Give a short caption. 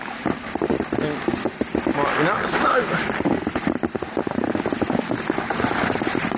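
Footsteps crunching over thin, patchy snow, with the knocks and rubbing of a handheld camera carried while walking.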